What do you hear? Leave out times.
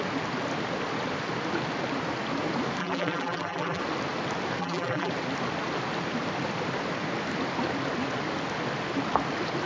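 Steady rush of running water.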